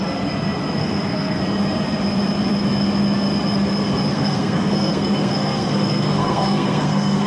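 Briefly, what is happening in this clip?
E5 series Shinkansen bullet train pulling in and slowing almost to a stop.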